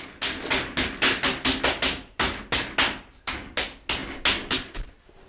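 Rapid, even strikes of a hand tool beating a mound of clay on a potter's wheel, about five a second, stopping about five seconds in.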